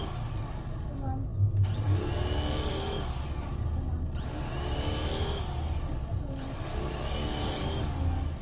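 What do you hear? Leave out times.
Electric carving knife motor buzzing steadily as it cuts through a rack of smoked pork ribs.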